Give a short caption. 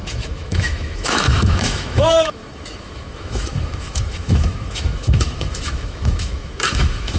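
Badminton rally: irregular sharp smacks of rackets striking the shuttlecock, with thuds of players' footwork on the court mat.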